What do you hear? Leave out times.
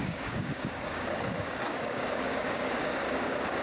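Heavy diesel engines of a Scania tipper truck and a Liebherr wheeled excavator running steadily at a loading site.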